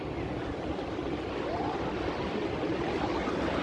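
Small sea waves breaking and washing through shallow water, a steady rushing hiss that swells a little near the end.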